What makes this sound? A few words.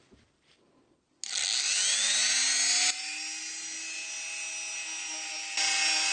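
rotary tool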